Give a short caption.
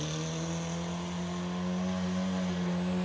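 A raised off-road Audi's engine running under steady load, heard from inside the cabin.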